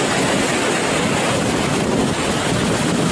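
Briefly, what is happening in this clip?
Sea surf: waves breaking in a steady rush of noise that swells and eases slightly.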